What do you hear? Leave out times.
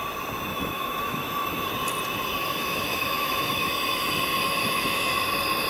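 CSX freight train led by an EMD SD70MAC diesel locomotive with a GE ES44DC trailing, coming around a curve with its wheels squealing in several steady high tones. It grows louder as the locomotives pass, with engine and rail noise.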